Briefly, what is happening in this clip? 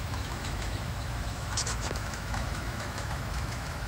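Model freight train rolling slowly on its track: faint, scattered light clicks of the wheels over the rail joints.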